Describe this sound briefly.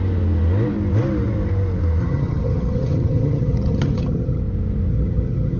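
Snowmobile engine running under way, heard from on board the sled.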